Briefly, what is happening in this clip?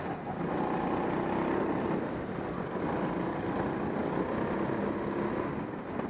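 Indoor rental go-kart at speed, heard from on board: its motor runs steadily, the pitch rising and falling as the kart accelerates down straights and slows for corners, over rushing wind and track noise.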